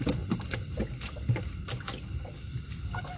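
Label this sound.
fish splashing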